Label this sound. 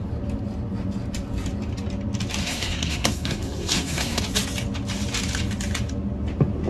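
parchment paper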